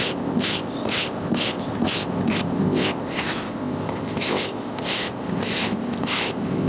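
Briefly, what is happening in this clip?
Wire brush scrubbing moss off a concrete block wall.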